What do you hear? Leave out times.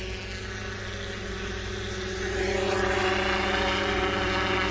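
Unmanned crop-spraying helicopter flying over rice paddies while spraying pesticide: a steady rotor hum made of several even tones.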